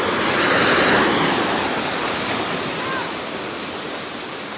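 Surf washing up on a sandy beach: a wave rushes in, swelling about a second in, then slowly fading as the water draws back.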